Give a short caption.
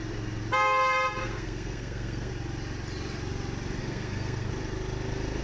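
Steady low rumble of street traffic.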